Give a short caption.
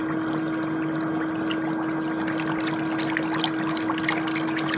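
Electric foot spa running: its bubble jets churn and pop in the water over a steady motor hum.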